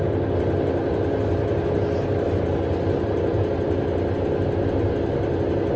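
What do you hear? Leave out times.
A steady mechanical hum: a small motor running evenly, with several held tones and no change in level.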